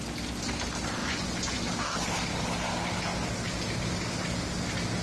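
Scattered, irregular taps of water drops over a steady low hum, the loudest tap a little over one and a half seconds in.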